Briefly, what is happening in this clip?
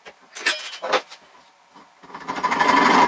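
Hand sawing with a backsaw through a wooden workpiece, sped up so the strokes run together into a fast, machine-like rasp.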